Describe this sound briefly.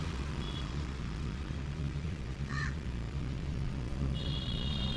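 City road traffic: engines and tyres of passing vehicles make a steady rumble.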